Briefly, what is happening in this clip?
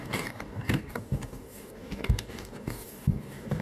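Cardboard boxes and their flaps being handled and pulled open: irregular scrapes, rustles and knocks.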